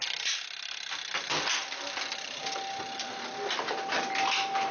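Simplex 4263 coded fire-alarm pull station being pulled: a series of sharp clicks and knocks from its handle and mechanism, then a steady high tone sets in about one and a half seconds in and holds, with more clicks a couple of seconds later.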